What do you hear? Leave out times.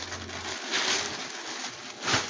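Clear plastic wrapping around bundled clothes rustling and crinkling as it is lifted and handled, with several louder crackles.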